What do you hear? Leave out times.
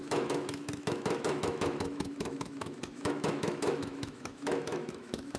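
Baileigh Gerisch Design MH-37HD power hammer with shrinking dies striking a sheet-metal panel in a rapid, even run of blows, the stroke speed held by its VFD foot pedal while the panel is shrunk.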